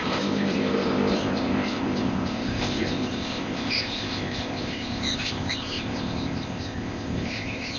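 Jet airliner passing overhead, a steady engine drone with a held tone, while many birds chirp throughout. The sound cuts in abruptly just after the start.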